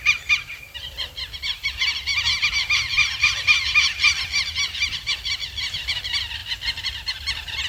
Brazilian bird - Gralha, recorded in Recanto da Saudade, in São Joaquim, Santa Catarina, Brasil.